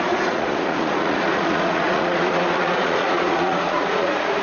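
Several compact-pickup race trucks' engines running together at racing speed: a loud, steady drone of overlapping engine notes.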